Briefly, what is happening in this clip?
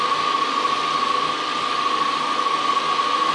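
Steady background hiss with a constant high whine running through it: room tone, with no other sound.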